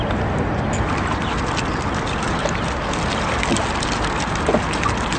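Steady rushing of wind on the microphone and lapping river water, with a few faint clicks.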